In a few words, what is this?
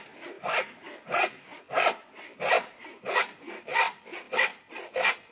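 hand saw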